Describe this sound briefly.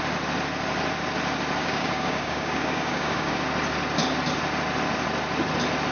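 Steady whirring hum of running machinery.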